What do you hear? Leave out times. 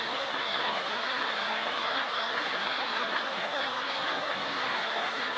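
Waterfall in flood, a swollen river of brown water pouring over rocks: a loud, steady rush of falling water.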